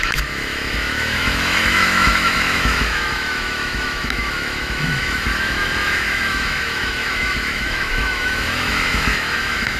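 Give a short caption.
Yamaha Grizzly ATV engine running steadily at trail speed, heard from on board. Its pitch rises and eases a little as the throttle changes, over low irregular knocks from the machine jolting on the rutted snow.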